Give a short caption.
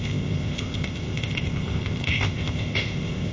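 Clear slime with small beads mixed in, squeezed and stretched between the fingers: scattered small clicks and pops.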